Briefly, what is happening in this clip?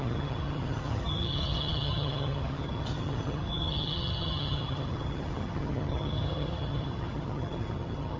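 Steady low rumble of passing vehicles in a town street.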